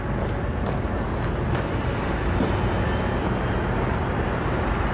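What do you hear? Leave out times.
Steady low rumble of an approaching train, heard from a distance.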